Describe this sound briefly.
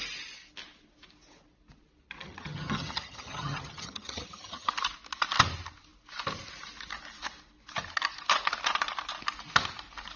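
Plastic toy train handled in gloved hands: irregular clicks, taps and rubbing of hard plastic as it is turned over and its battery compartment is worked.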